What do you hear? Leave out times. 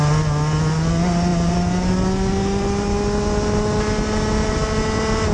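Rotax Max Evo 125cc single-cylinder two-stroke kart engine at racing speed.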